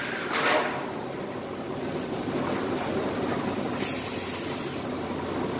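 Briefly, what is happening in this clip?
Retro C component saw line running: circular saws on electric motors and a chain-driven live deck.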